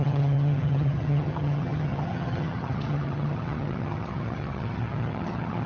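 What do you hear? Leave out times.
City street traffic.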